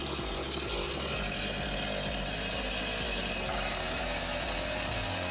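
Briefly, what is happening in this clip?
Petrol chainsaw running at high revs and cutting into a wooden pallet board, loud and steady.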